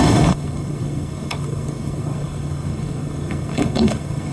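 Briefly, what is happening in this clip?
A plate set down on a table: a few short knocks and clinks of crockery.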